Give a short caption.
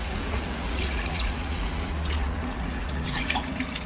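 Vegetable broth poured from a measuring jug into a frying pan of braised pumpkin and onion.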